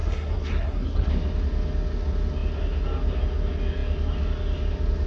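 Steady low mechanical rumble with a constant hum, and faint ballpoint pen strokes scratching on paper.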